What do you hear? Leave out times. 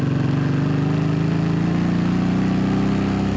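2008 Suzuki V-Strom 650's V-twin engine running through a Delkevic aftermarket exhaust while being ridden along a dirt track. The engine note rises and falls repeatedly as the throttle is worked.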